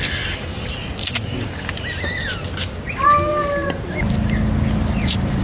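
Sharp clicks of a curved boti blade cutting garlic and shallots, with birds chirping. A cat meows once, short, a little after three seconds in, and a low steady hum starts about a second later.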